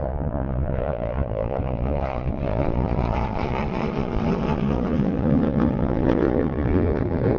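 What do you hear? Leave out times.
Military fighter jet passing overhead.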